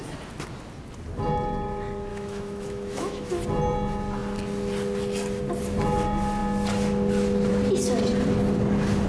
Autheuil, France - Eglise d'Autheuil
Enfants à l'intérieur de l'église, cloches, tempête à l'extérieur.